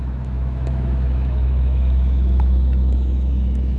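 A truck's engine running on the nearby road: a steady low drone that swells about the middle, with a few sharp pops of paddles striking the pickleball.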